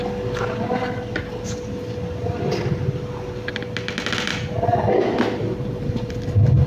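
Wooden calligraphy pen scratching on paper while Arabic letters are written, with a quick rattling scratch of about a dozen ticks about three and a half seconds in.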